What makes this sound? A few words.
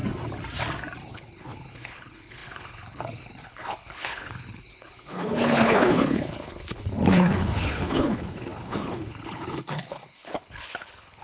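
lion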